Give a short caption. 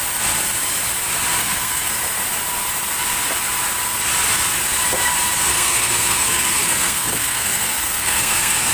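Sawmill vertical band saw running and cutting through a large log: a steady mechanical run with a strong high hiss of the blade in the wood and a thin steady whine.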